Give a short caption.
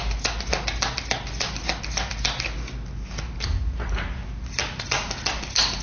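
A tarot card deck being shuffled by hand: a long run of quick, irregular card clicks and snaps.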